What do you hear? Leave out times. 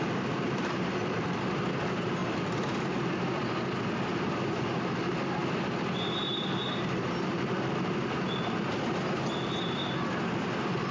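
Roller coaster train running on its track: a steady, loud rumble with a few short, high squeals scattered through it.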